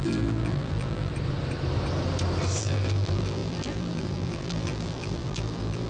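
Car cabin noise while driving: a steady low rumble of engine and tyres, swelling louder around the middle, with a few scattered sharp clicks.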